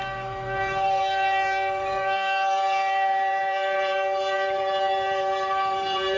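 Locomotive air horn held in one long, steady chord of several notes, sounding for a level crossing. A low rumble under it stops about two seconds in.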